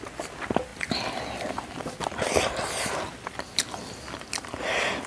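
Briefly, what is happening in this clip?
Close-miked chewing and biting: a person eating rice and spicy fried beef lung by hand, with irregular wet mouth clicks and small crunches.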